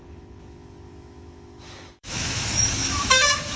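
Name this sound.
fountain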